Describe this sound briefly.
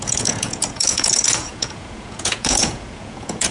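K'nex ball machine running: its motor-driven lifts whir steadily with a ratcheting, gear-like clicking.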